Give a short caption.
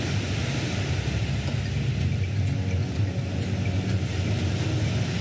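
Sea surf breaking and surging: a steady rush of water, with a low rumble beneath a broad hiss.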